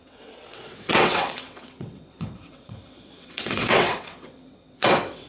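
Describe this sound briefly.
Kitchen knife cutting through an onion onto a plastic chopping board: three sharp knocks of the blade striking the board, the last two closer together, with quieter handling and rustling between.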